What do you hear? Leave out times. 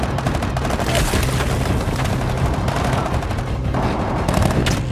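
Sustained, dense automatic gunfire in a film battle soundtrack, many rapid shots in overlapping bursts over a steady low rumble.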